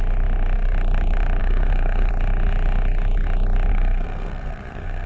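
Steady low rumble of a stopped car's idling engine, heard from inside the cabin. It eases off about three and a half seconds in and comes back near the end.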